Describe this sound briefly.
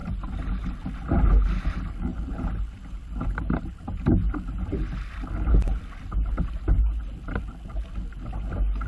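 Kayak paddle strokes.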